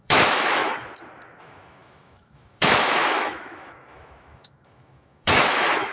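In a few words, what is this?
pistol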